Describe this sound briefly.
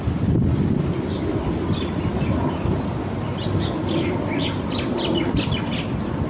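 Small birds chirping in a rapid string of short calls over a steady low rumble of outdoor background noise.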